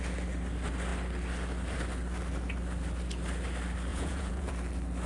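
Paper towel rustling and crumpling as hands are wiped clean of seafood-boil sauce, with a few faint clicks, over a steady low electrical hum.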